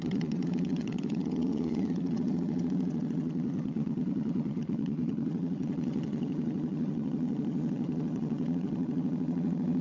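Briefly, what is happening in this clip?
Cruiser motorcycle engine running at a steady idle.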